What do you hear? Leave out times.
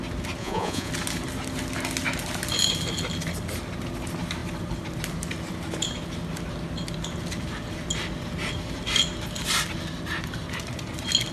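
Dogs panting, with scattered small clicks and a few short whines.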